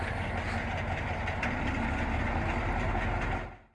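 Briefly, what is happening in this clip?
KrAZ truck's heavy diesel engine running steadily under load as the truck crawls through deep mud.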